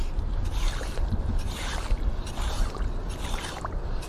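Waterlogged beach sand being worked by hand and with a small metal hand rake: wet swishing scrapes about once a second, over a steady low wind rumble on the microphone.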